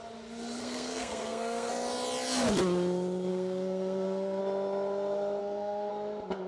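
Tatuus FR 2000 single-seater's Renault 2.0-litre four-cylinder racing engine at full throttle on a hill climb. Its pitch climbs as the car approaches, drops sharply as it passes, then holds and rises slowly as the car pulls away, with one short sharp crack near the end.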